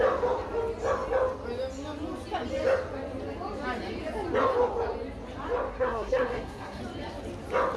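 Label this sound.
dog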